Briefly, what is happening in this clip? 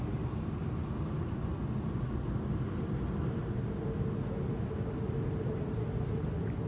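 Crickets chirring in a steady high-pitched drone over a constant low background noise.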